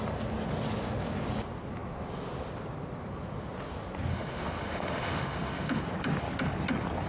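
Wind rushing over the microphone, dropping off about a second in. In the second half, a handful of sharp clicks.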